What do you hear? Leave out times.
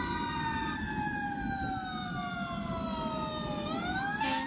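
Emergency vehicle sirens wailing, two or more overlapping, each sweeping up and down in pitch, over the steady low rumble of a moving car's road noise.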